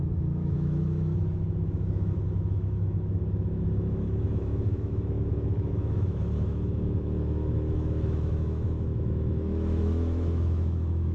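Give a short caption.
2006 Ducati Monster 620's air-cooled L-twin engine running steadily in slow traffic, its pitch rising and falling a little with the throttle.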